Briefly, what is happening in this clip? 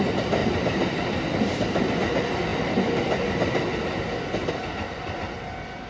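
Kintetsu electric commuter train running through a level crossing, wheels clacking over the rail joints, while the crossing's warning bell rings without a break.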